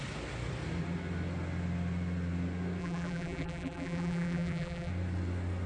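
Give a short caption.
Vibratory plate compactor running steadily, its engine and vibrating plate working as it compacts a crushed-stone screenings fill.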